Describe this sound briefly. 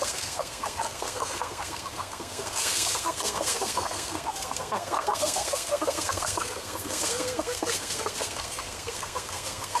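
A flock of asil chickens clucking softly and repeatedly as they forage, with scattered rustles in dry fallen leaves.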